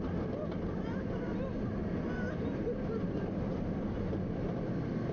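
Bolliger & Mabillard inverted roller coaster train running along the track with a loud, steady rumble of wheels and rushing air on the microphone. Faint voices rise briefly through the noise.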